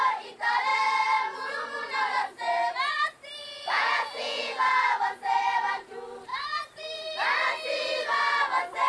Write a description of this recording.
…all get up for the anthems… first the Zimbabwe national anthem… then, what I gather, might be a special anthem of the BaTonga… …we are witnessing an award ceremony at Damba Primary School, a village in the bushland near Manjolo… the village and guest are gathered under the largest tree in the school ground…